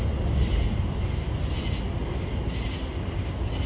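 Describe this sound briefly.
Night insects trilling.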